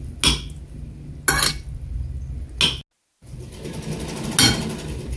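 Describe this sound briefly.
Metal spoon clinking against a ceramic plate as rice is spooned and mixed.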